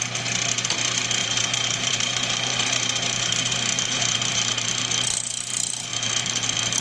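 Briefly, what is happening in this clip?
Wood lathe running with a steel scraper hollowing the inside of a spinning walnut burl cup.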